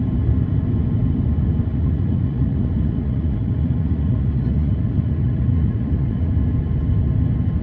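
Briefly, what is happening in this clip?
Steady cabin noise inside an Airbus A350-900 in its climb after takeoff: a deep, even rumble of its Rolls-Royce Trent XWB engines and the airflow past the fuselage, with a few faint steady whining tones above it.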